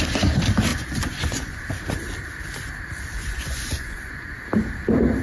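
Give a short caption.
Paper instruction leaflet rustling and crinkling as it is unfolded and handled by gloved hands, in irregular bursts with small clicks.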